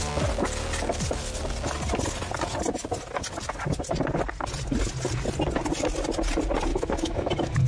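Stiff brush scrubbing a brush cutter's plastic fuel tank in soapy water: quick, irregular scratchy strokes with wet splashing.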